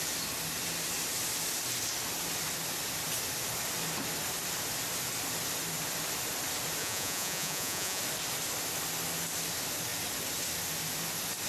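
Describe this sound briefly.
A Wohlenberg 137 paper-cutting line running.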